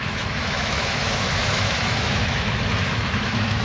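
HO-scale model freight cars rolling past on the track: a steady rolling rumble of wheels on rail that swells as the cars go by and eases near the end as the last car passes.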